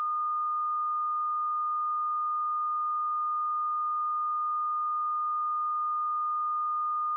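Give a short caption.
Steady, unbroken line-up test tone, a single pure pitch, laid with colour bars at the head of a broadcast tape to set audio levels.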